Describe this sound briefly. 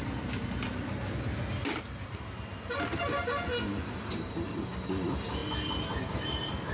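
Steady road-traffic rumble with vehicle horns honking several times.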